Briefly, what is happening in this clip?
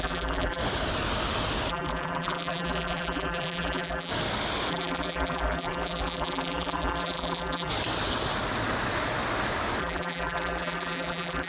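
Steady rush of churning pond water with a faint low motor hum: pond aerators running.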